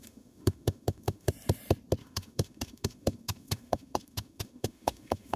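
Wooden pestle pounding red chillies, garlic and salt in a mortar: rapid, even knocks at about four a second, starting under a second in.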